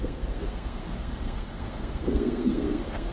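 Muffled underwater ambience picked up by a GoPro in its waterproof housing: a steady low rumble with a few faint clicks, and a short muffled low sound a little past the middle.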